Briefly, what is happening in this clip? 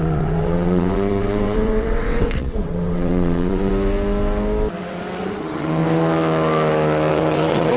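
Honda Civic Type R's turbocharged 2.0-litre four-cylinder heard onboard at full throttle around a track, the revs climbing through the gears and dropping under braking several times.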